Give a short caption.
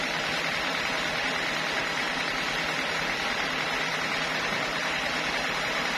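Band sawmill running steadily, a constant mechanical drone with a faint high tone and no change in level.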